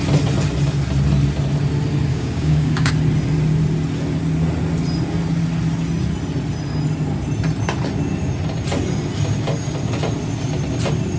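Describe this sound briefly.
Kitchen work sounds: scattered clinks of metal utensils against pots and dishes over a steady low hum.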